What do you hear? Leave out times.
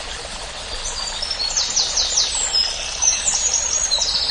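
Shallow rocky stream running steadily.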